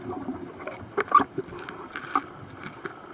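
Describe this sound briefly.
Scuba regulator exhaust.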